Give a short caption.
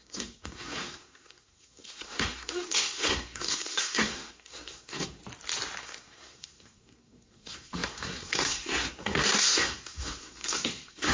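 Hands squeezing, poking and stretching a large mass of thick slime.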